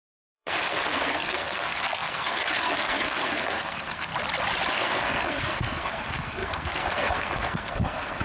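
Running water of a small stream, an even rushing and trickling that starts about half a second in after silence, with a few soft low thumps near the end.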